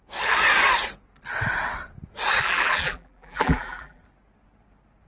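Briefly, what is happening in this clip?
Fingers scraping and crunching through a plastic tub of crushed naphthalene crystals.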